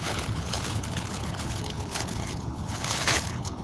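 Plastic packaging crinkling and rustling as a parcel bag is handled and a mesh bag is pulled out of it, over a steady low rumble.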